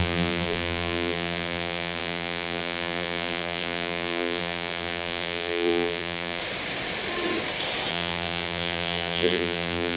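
Steady background hiss with a few faint short ticks scattered through it; no distinct sound from the work itself.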